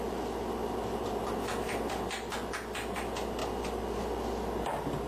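Salt being dispensed over a casserole: a run of quick, light clicks and rattles, about four a second, over a steady low hum, with one sharper knock near the end.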